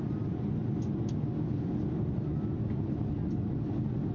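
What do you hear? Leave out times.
Jet airliner cabin noise in flight on approach: a steady low roar of engines and airflow heard from inside the cabin, with a few faint ticks.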